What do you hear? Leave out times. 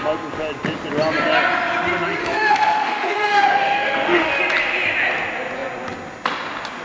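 Ball hockey being played on a gym's hardwood floor: sharp, irregular knocks of sticks and ball against the floor and boards, echoing in the large hall. Voices talk and call throughout.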